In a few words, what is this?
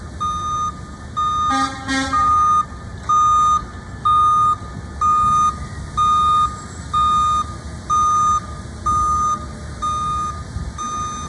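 backup alarm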